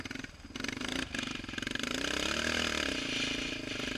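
Yamaha Raptor 700R quad's single-cylinder four-stroke engine running on the throttle in mud, dropping to a low pulsing note early on, then revving up and back down once about midway.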